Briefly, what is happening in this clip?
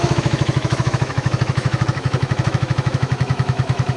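Small ATV engine running at low speed with a rapid, even chugging beat.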